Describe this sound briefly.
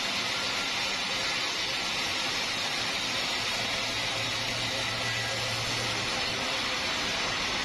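Vertical band sawmill running and its blade sawing lengthwise through a large teak log: a steady, high, hissing machine noise that holds evenly throughout.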